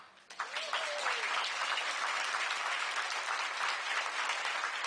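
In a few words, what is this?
audience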